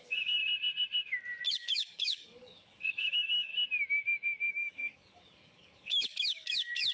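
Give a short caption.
Indian ringneck parakeets calling loudly in repeated bouts: fast strings of sharp squawks alternate with held whistled notes that dip in pitch.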